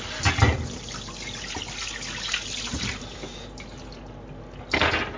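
Kitchen tap running into the sink, turned off a little over two and a half seconds in, followed by a few knocks of things handled at the sink near the end.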